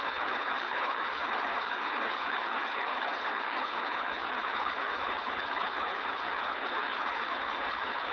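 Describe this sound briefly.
Steady hiss of radio static from an Eton Elite Traveler portable radio's speaker, with no voice coming through.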